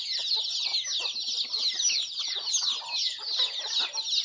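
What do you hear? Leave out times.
A flock of chickens: a constant chorus of high, rapid chick peeping with hens clucking through it.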